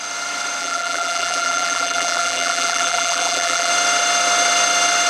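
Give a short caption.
Milling machine spindle starting up and running steadily, with a whine on several fixed pitches, as a 6 mm carbide end mill cuts an aluminium bar.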